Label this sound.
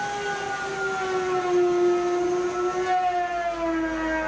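router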